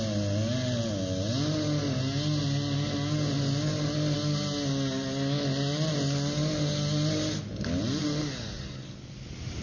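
Chainsaw running at high speed while cutting through a tree trunk, its pitch dipping again and again as the bar bogs in the cut. Nearly eight seconds in it gives a brief rev up and down and then drops away, and a rising rush begins at the very end as the tree starts to fall.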